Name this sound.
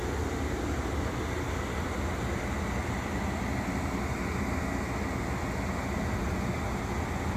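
car engine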